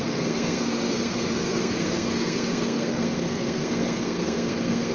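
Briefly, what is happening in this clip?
Refrigeration unit of a stainless-steel commercial refrigerator running with a steady low hum and rush, unchanging throughout, as the cabinet cools down from warm.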